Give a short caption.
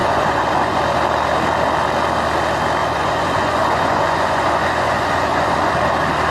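Robinson R44 Raven II helicopter idling on the ground, its six-cylinder piston engine running at a steady pitch and level.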